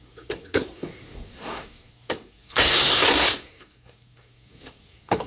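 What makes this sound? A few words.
electric screwdriver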